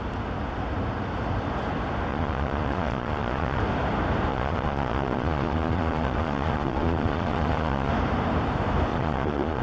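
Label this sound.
traffic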